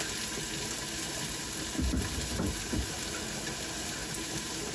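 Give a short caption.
Minced garlic and sliced onion sizzling in oil in a nonstick pan, with a slotted spatula scraping and tapping the pan now and then as they are stirred.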